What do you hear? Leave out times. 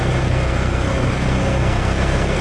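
Polaris 570 off-road vehicle's single-cylinder engine running steadily on the move, with wind on the microphone.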